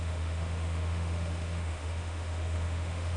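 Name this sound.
truck engine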